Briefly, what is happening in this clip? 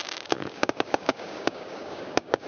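Consumer aerial fireworks going off in quick succession.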